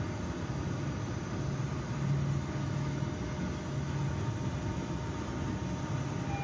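Low, steady motor hum with an uneven throb from the working model's drive as the model dump truck moves slowly along the road. A faint short tone sounds near the end.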